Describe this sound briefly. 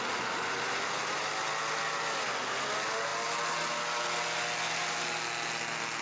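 Christy 6146 FC hovercraft running hard, its engine and ducted fan loud. The pitch rises and falls several times.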